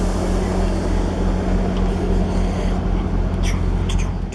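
Class 158 diesel multiple unit standing at the platform with its underfloor diesel engines idling: a steady low drone with a constant hum. A few light clicks near the end.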